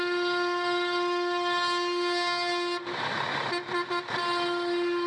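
A steady, unchanging horn-like tone with several overtones, held throughout; a little over halfway it is masked by a short burst of hiss and then breaks off briefly a few times before going on.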